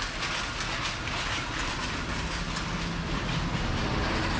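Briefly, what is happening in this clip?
Mechanical silk-weaving looms clattering in a rapid, continuous rhythm, the sound of Tango chirimen crepe being woven.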